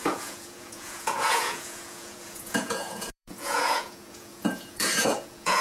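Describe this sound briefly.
Kitchen knife slicing skinned salted herring fillets on a plastic cutting board.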